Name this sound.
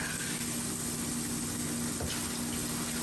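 wooden spoon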